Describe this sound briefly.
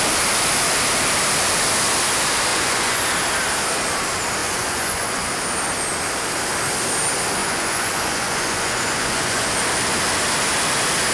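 Turbine-powered RC jet in flight, heard from a camera on its own airframe: a loud, steady rush of wind and engine noise.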